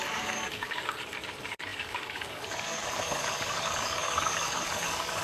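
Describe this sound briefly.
Red snapper slices frying in hot oil in a wok: a dense, steady crackling sizzle.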